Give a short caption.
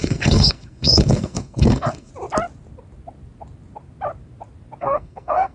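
Chukar partridge calling.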